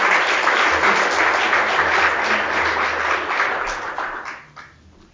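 Audience applauding, steady for about four seconds and then dying away about four seconds in.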